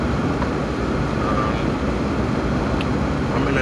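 Steady, mostly low-pitched road and engine noise inside the cabin of a Jeep being driven.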